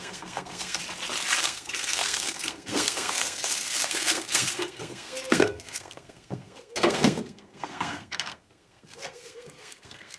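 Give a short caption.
Aluminium foil crinkling and rustling in irregular bursts as food is wrapped and handled, with a few sharp knocks.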